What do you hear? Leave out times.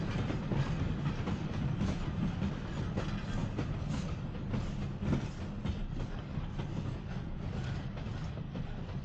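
Simplon-Orient Express carriages rolling past, their wheels clicking over the rail joints over a continuous low rumble.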